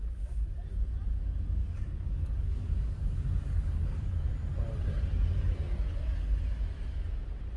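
Low rumble of a car driving, heard from inside the cabin, growing louder about half a second in as it moves off and picks up speed, and easing off again near the end as it slows.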